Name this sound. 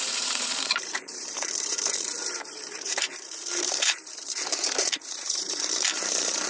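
marker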